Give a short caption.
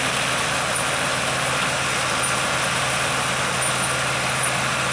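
Case IH tractor engine running steadily under load as it pulls a Top Air onion harvester, with the harvester's machinery clattering.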